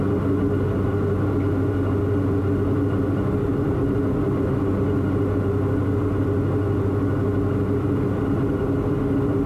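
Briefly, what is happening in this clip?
Steady drone of a Diamond DA42's twin engines and propellers in flight, heard from inside the cockpit.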